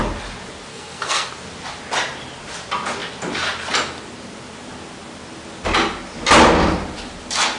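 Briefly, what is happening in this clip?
A room door being handled and pushed shut: a run of soft knocks and thuds.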